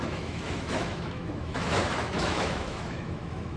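Blue sterile wrap and packaging rustling and crinkling in several short bursts as a wrapped surgical pack is handled and unfolded, over a steady low hum of room ventilation.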